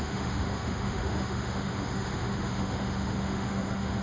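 Wake boat's engine running steadily under way, a level hum over the rush of churning water in the wake behind the stern.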